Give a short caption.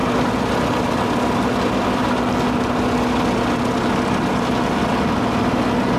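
LS MT240E compact diesel tractor running steadily at raised PTO revs, driving a rear-mounted rotary cutter (brush hog) through tall grass.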